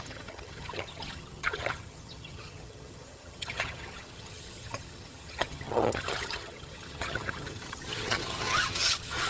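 A hooked fish splashing at the surface as it is played on a pole and drawn into a landing net: several short splashes, the biggest about six seconds in, and water running off the net as it is lifted near the end, over a steady low hum.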